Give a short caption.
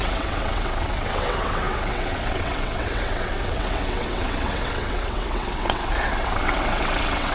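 Wind buffeting the camera microphone in a steady low rumble, with scattered light clicks of footsteps on rocky limestone ground.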